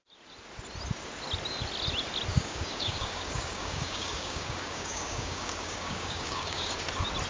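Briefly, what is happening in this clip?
Open-field ambience.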